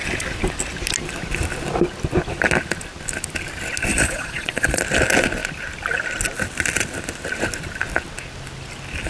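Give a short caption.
Shallow brook water heard from a camera held underwater.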